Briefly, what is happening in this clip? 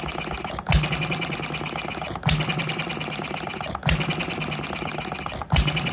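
Alyn Foundry RLE model hit-and-miss stationary engine running.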